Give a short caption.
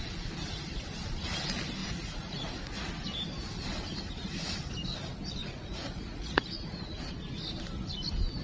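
Dry straw and stalks rustling as they are handled, with birds chirping in the background.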